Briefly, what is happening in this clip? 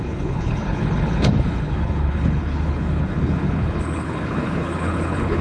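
Komatsu PC200 hydraulic excavator's diesel engine running steadily as it works.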